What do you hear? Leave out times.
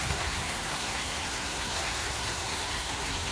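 Garden fountain spraying water, a steady, even splashing of falling water.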